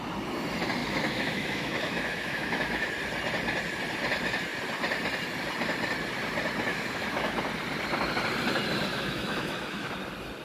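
Electric locomotive-hauled passenger train passing through a station at speed: a steady rushing rumble of wheels on rails that builds about a second in and eases off near the end.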